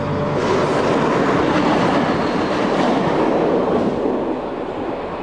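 Train passing close by: the rushing noise of wheels on rails swells about half a second in, is loudest in the middle, and eases off toward the end.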